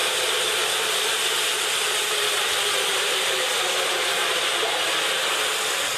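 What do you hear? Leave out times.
HBY-500 ring debarker running, its rotor stripping bark from a log fed through at 20 m/min: a loud, steady mechanical noise with a hum.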